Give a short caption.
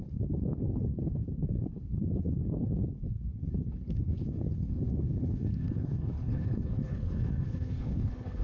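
Wind buffeting the microphone in uneven gusts of low rumble.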